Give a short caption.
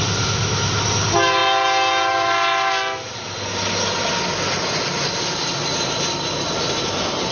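Diesel locomotives hauling a double-stack container train approach and pass.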